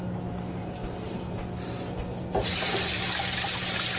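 Kitchen faucet turned on a little over halfway in, then running steadily into the sink as hands are rinsed under the stream.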